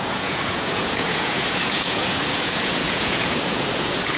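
Steady outdoor background hiss, with a few brief high clicks or tinkles about halfway through and again near the end.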